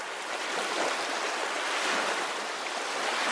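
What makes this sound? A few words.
surf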